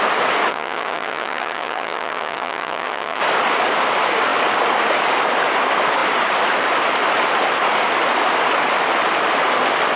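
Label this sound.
stream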